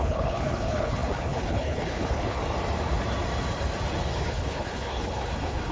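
Mixed manifest freight train passing close by: its diesel locomotives go by, then covered hoppers and tank cars roll past with a steady rumble of wheels on rail.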